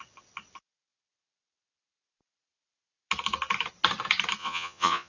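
Typing on a computer keyboard: a few light keystrokes at first, a pause, then a quick run of keystrokes from about three seconds in.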